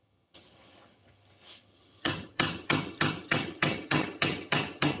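Wooden mallet striking a steel sleeve, driving the idler shaft out of a mini mill's gearbox head. The strikes start about two seconds in and come evenly, about three a second, after a short stretch of faint handling noise.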